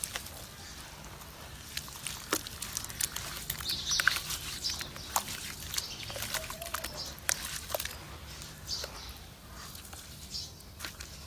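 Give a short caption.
Hands squishing and sloshing through wet cement paste and dipping chalky cement slabs into it: soft wet squelches with frequent small sharp clicks and crackles.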